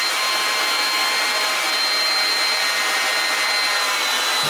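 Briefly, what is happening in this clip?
JCPenney handheld hair dryer clicked on.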